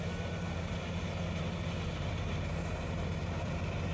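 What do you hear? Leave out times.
John Deere 5405 tractor's diesel engine running steadily under load, driving a tractor-mounted combine harvester as it cuts a dry crop.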